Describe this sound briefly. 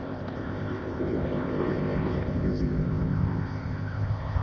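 Steady engine drone.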